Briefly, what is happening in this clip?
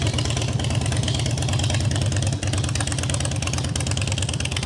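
Harley-Davidson Twin Cam 88 V-twin engine of a 2005 Dyna Wide Glide running at a steady idle, its firing pulses even and unchanging.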